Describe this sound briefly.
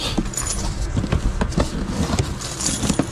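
Keys on a key ring jangling as one key is dragged along the packing tape of a cardboard box to slit it open, with cardboard flaps rustling and knocking. Irregular clicks and scrapes, with a couple of sharper knocks.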